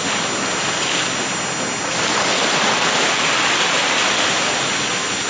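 Steady outdoor hiss of wind and water, swelling a little about halfway through and then easing back.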